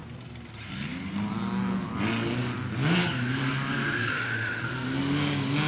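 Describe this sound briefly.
A Lada saloon's engine revving hard, rising and falling over and over as it is driven through slalom gates, with its tyres squealing through the turns.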